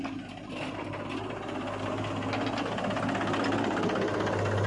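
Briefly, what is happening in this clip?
Diesel engines of a JCB 3DX backhoe loader and a Mahindra 265 DI tractor running during sand loading.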